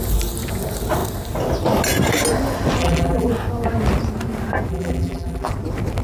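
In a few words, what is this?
utensils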